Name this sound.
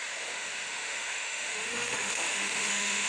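model train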